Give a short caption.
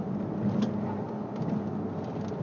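Saab 9-3 2.0 turbo four-cylinder engine pulling under load through a bend, heard from inside the cabin with tyre and road noise: a steady drone.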